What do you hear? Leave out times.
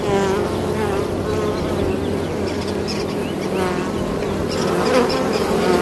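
Honey bees buzzing at a hive entrance: a dense, steady hum of many bees, with single bees flying close past now and then, their buzz rising and falling in pitch as they go by.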